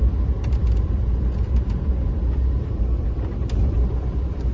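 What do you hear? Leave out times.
Low, steady rumble of a car driving along a rough road, engine and road noise heard from inside the vehicle.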